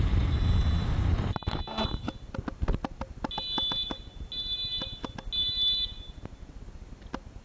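Wheelock MT-24-LSM fire alarm horn sounding its high-pitched code 3 temporal tone: a longer tone at the start, then three half-second beeps about a second apart, after which it stops. Sharp clicks are scattered throughout.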